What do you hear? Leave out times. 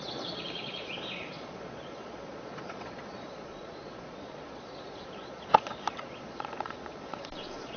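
Small woodland songbirds singing faintly.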